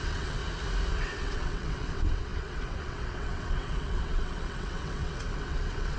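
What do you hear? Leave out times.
A fishing boat's engine and net-hauling machinery run steadily while the seine net is hauled aboard, with sea wash and wind buffeting the microphone.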